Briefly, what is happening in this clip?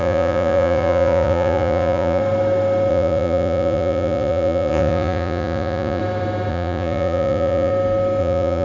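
Reishauer RZ 362A gear grinding machine running: a steady whine over a low hum.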